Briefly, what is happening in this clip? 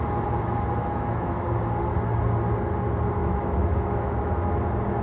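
Passenger train pulling away from the station, a steady low rumble of engine and wheels with a faint steady hum over it.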